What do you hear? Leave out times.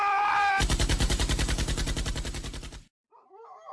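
Animal yowling calls that rise and fall in pitch.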